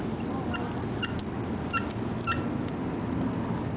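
A bird chirping: a series of short, sharp chirps about half a second apart, over a steady low background hum.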